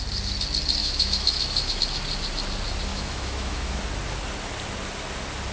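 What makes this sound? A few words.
fountain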